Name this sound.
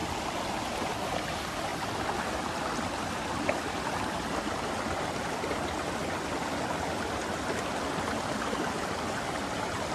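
stream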